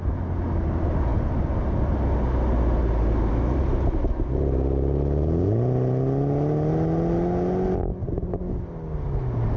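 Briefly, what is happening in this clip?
Exhaust of a Mini Countryman John Cooper Works' turbocharged four-cylinder engine while the car drives, heard at the tailpipe. The engine note climbs in pitch through a few long pulls, breaking off at the gear changes, with short sharp crackles when the throttle lifts.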